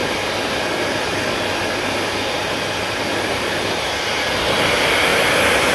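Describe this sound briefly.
Handheld hair dryer blowing a steady rush of air onto hair.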